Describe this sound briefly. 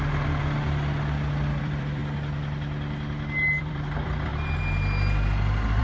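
Diesel engine of a CAT 920 wheel loader running as the machine drives about, its revs rising and falling several times.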